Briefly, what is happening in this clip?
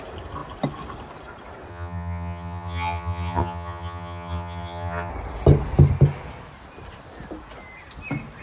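A few sharp clicks or clinks scattered through.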